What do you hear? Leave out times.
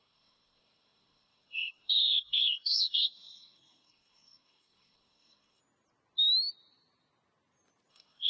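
Oriental magpie-robin singing.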